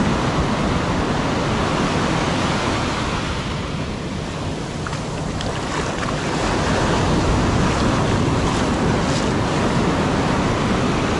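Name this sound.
ocean waves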